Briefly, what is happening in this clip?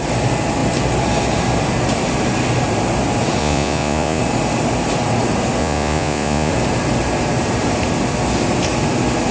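Steady hum of a Kintetsu electric express train standing at the platform, its auxiliary equipment and air conditioning running.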